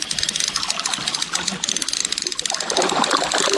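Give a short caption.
Fishing reel being wound in: a fast, faint, even ticking that goes on throughout.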